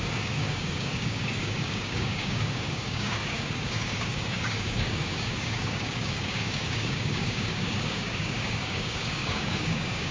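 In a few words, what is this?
hailstorm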